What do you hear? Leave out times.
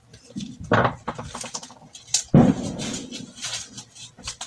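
Hand tools and a lithium-ion battery pack handled on a counter: scattered clicks, taps and short scrapes.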